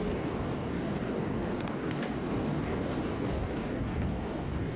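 Wind buffeting the microphone as a steady low rumble, with a few faint scattered ticks.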